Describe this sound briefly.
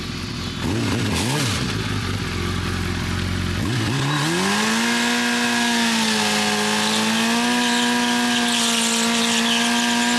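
Suzuki Hayabusa drag bike's inline-four engine idling.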